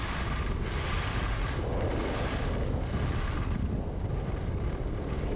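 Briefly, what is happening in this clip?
Skis carving on firm groomed snow.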